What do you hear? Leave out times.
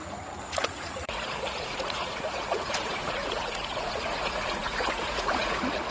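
Shallow river water flowing and rippling in a steady rush.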